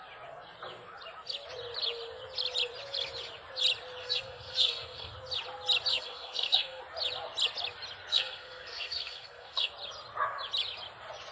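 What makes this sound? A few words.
chicken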